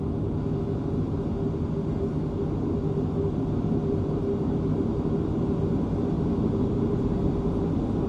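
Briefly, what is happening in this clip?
Boeing 737-500's CFM56-3 turbofan engines running at ground idle, a steady low rumble with a constant hum, heard from inside the cabin.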